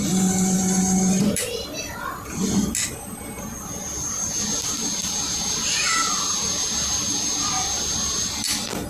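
Artillery Sidewinder X1 3D printer's stepper motors homing the axes: a low steady hum for about a second near the start, whines that glide in pitch as the moves speed up and slow down, and a faint high steady whine through the middle. Several sharp clicks come between the moves.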